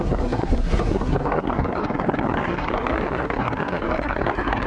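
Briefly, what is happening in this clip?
Heavy tropical downpour: a steady rush of rain with wind rumbling on the microphone.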